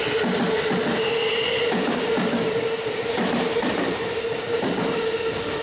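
JR West 323 series electric train pulling out past the platform, its wheels clattering over rail joints in pairs as each car goes by, over a steady whine. The sound fades toward the end as the train moves away.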